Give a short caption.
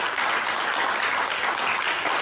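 Audience applauding.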